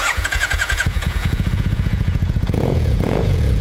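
Triumph fuel-injected parallel-twin motorcycle engine cranking briefly on the electric starter and catching within about a second, then idling with an even beat. It starts on the first push of the button after sitting unused for months.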